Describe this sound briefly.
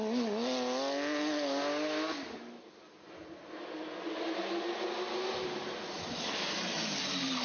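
Porsche 911 GT3 rally car's flat-six engine revving hard, its pitch climbing and dropping with each gear change and lift through the bends, with tyres squealing in the corners.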